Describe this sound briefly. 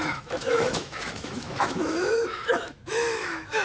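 A person gasping hard for breath again and again, with short breathy cries between the gasps.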